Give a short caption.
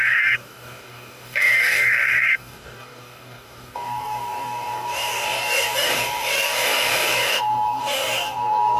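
Emergency Alert System SAME header.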